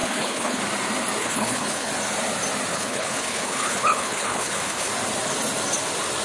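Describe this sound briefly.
Steady rushing and splattering of water spraying from an overhead pipe down onto a bathing elephant and splashing on the wet ground, with a faint murmur of crowd voices.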